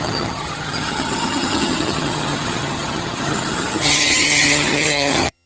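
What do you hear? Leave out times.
Diesel engine of a Caterpillar motor grader running steadily as it drives over and spreads loose bituminous macadam.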